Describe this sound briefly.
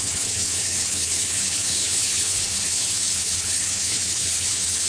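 Thin slices of marinated beef sizzling steadily in a hot frying pan, over a steady low hum.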